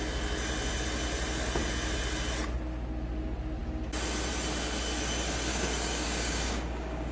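Motorized microgreens harvester running, its rope-brush drum spinning as it sweeps cut greens into the catch bag. There is a steady low hum underneath and a hissing layer that cuts out about two and a half seconds in, returns a second or so later and stops near the end.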